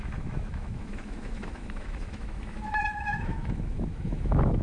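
Mountain bike riding down a dirt trail: steady rumble of wind on the microphone and tyres on the trail. About two and a half seconds in, a short high squeal from the bike's disc brakes, and a louder thud near the end.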